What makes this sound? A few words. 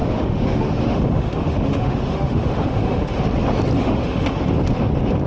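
wind noise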